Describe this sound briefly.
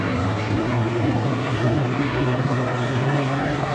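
A pack of IMCA Modified dirt-track race cars with V8 engines running hard in a continuous loud drone, the engine notes rising and falling as cars accelerate and pass.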